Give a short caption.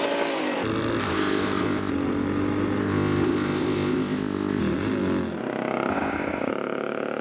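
Racing motorcycle engines at full throttle, the note rising and falling as machines accelerate and pass. The sound changes abruptly several times.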